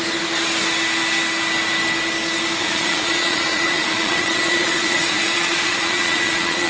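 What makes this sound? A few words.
vacuum cleaner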